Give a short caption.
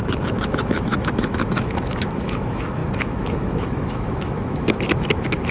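North American beaver gnawing bark off a green stick held in its forepaws.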